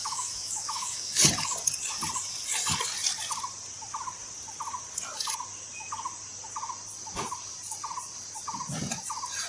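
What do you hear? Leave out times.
Disposable plastic gloves crinkling and a bamboo sushi mat rustling and clicking as a kimbap roll is rolled tight and pressed.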